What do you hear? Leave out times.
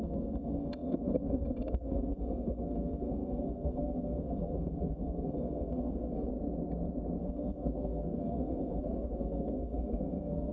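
Steady low rumble of wind on the microphone and tyres rolling on the trail from a moving bicycle, with a few faint clicks.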